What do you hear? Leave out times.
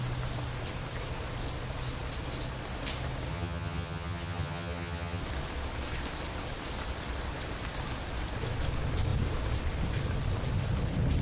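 Thunderstorm: steady rain falling with fine pattering drops.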